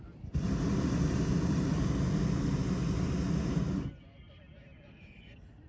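Hot-air balloon's propane burner firing in one steady blast of about three and a half seconds, starting suddenly about half a second in and cutting off sharply.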